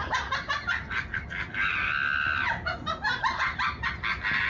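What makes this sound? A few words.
laughter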